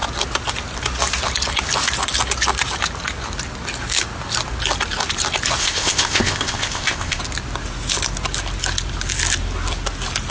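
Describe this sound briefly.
Golden snub-nosed monkey eating an orange: a run of wet biting and chewing clicks.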